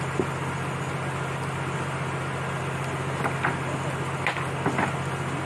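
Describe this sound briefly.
Sawn wooden planks knocking against each other as they are slid onto a stacked load on a cart.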